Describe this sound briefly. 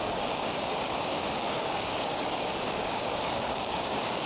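Steady rain falling on the nest and tree, picked up by the nest camera's microphone.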